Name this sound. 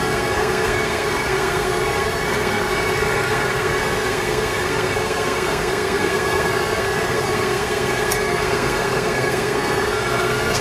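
lathe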